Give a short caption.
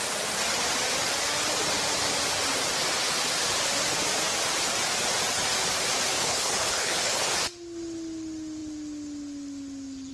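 Compressed air from an air compressor hissing loudly onto a fidget spinner, the spinner's whir rising in pitch as the air drives it faster.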